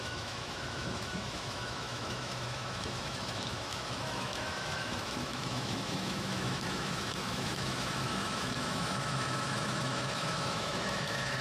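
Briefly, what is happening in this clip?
Model railroad coal train rolling by: a steady clatter and hiss of small metal wheels on the rails.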